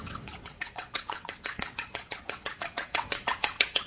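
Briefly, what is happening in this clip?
A fork beating an egg in a small bowl for egg wash.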